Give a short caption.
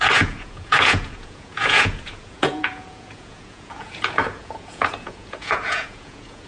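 Chef's knife slicing garlic cloves and vegetables on a wooden cutting board.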